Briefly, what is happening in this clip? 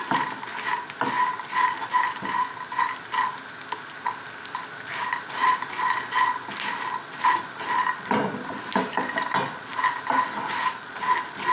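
Silicone spatula stirring and scraping food in a nonstick frying pan, in a steady rhythm of strokes, over the sizzle of frying.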